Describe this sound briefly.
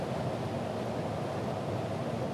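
Steady rushing wind and engine noise of an aircraft in flight.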